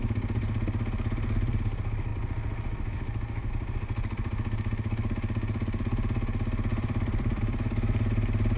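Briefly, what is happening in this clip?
Motorcycle running at a steady, low riding speed, heard as a continuous low engine rumble with road noise, from a KTM 530 EXC single-cylinder four-stroke enduro bike.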